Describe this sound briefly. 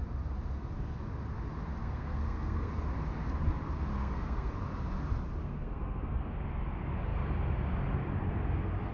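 City street traffic on wet roads: cars passing with tyre hiss over a steady low rumble.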